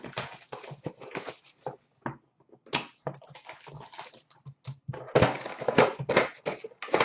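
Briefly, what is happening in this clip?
Foil trading-card packs being handled and torn open by hand: irregular bursts of crinkling and rustling wrapper, with brief pauses.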